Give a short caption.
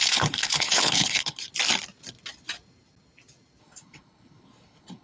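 A foil trading-card pack wrapper being torn open and crumpled by gloved hands.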